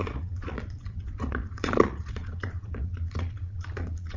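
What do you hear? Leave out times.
A dog chewing a rawhide bone: irregular crunches and cracks as it gnaws.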